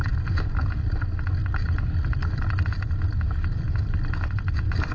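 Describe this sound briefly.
Steady loud low rumble with voices faintly over it.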